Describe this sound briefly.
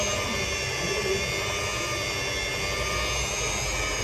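Rotary polisher running steadily with a high whine as its pad buffs a freshly painted scooter body panel.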